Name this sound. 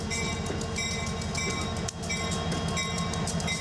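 freight locomotive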